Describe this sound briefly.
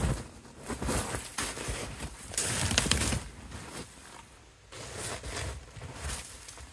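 Irregular bursts of rustling, scuffing noise close to the microphone, louder in the first part and fading later.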